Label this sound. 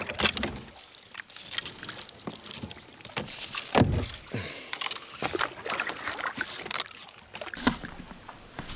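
kayak paddle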